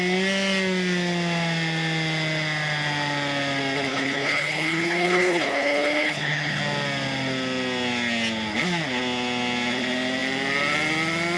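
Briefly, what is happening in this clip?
Aprilia RS125's two-stroke single-cylinder engine, bored out to 144cc with an HTM Racing kit, running hard at high revs on a racing lap. The pitch steps up and drops at each gear change.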